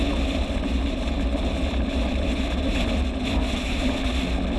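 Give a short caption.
Vespa scooter engine running at a steady cruise, heard from a camera mounted on the moving scooter, with heavy wind noise on the microphone.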